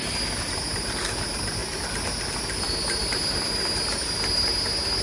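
Automatic sticker labeling machine running: a steady low rumble under two constant high-pitched tones, with a few faint clicks.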